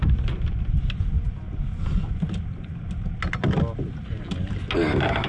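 Handling noises in a fishing boat as a just-caught crappie is brought in and held up: scattered sharp knocks and clatter, a cluster about three and a half seconds in and a longer rustling burst near the end, over a low steady rumble.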